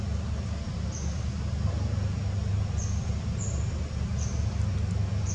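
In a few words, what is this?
animal chirp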